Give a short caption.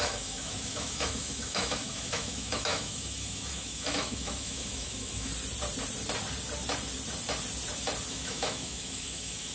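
Lachha paratha frying in a pan with a faint steady sizzle, while a wooden-handled press knocks and taps against the pan as the paratha is pressed down to crisp: irregular short knocks, a couple of dozen in all.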